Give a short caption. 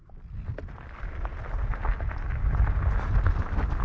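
Mountain bike moving over a rough, stony track.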